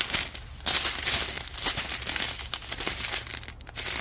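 Small clear plastic bags of diamond-painting drills crinkling in irregular bursts as they are handled and turned over.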